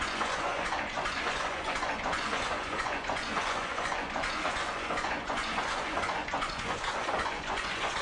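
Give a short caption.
A pedal-driven Griffith rapier loom running at work weaving tweed, its shuttle-less rapier and shedding mechanism making a steady, dense mechanical clatter.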